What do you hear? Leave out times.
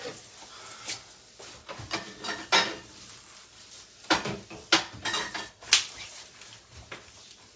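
Kitchen clatter: irregular knocks and clinks of dishes, pots and utensils being handled and set down on the counter and stovetop.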